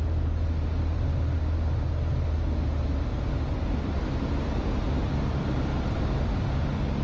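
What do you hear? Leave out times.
Cessna 150's Continental O-200 four-cylinder engine and propeller droning steadily in cruise flight, heard from inside the cabin with a wash of airflow noise.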